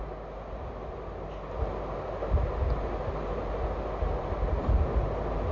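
Spice masala of onion, tomato puree, ginger-garlic paste and ground spices frying in mustard oil in a pan with a steady sizzle. It gets a little louder from about one and a half seconds in, with irregular low knocks as it is stirred.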